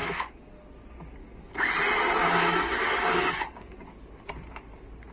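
Cordless drill/driver drilling holes through the side of a plastic flower pot in three runs: one stopping about half a second in, one lasting about two seconds in the middle, one starting again at the end. A few light clicks fall in the gaps between runs.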